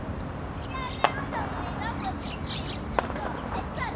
光復賞鳥綠地, Banqiao Dist., New Taipei City - Child and mother
In Riverside Park, Child and mother, Children are learning to roller blading, Traffic Sound, Firecrackers
Zoom H4n+Rode NT4
New Taipei City, Taiwan, 19 January, 14:51